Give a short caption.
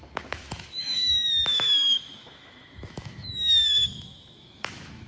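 Fireworks going off.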